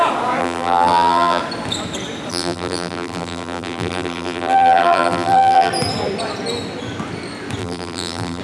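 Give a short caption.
A basketball bouncing on a hardwood court during play, amid players' shouts, echoing in a large gym.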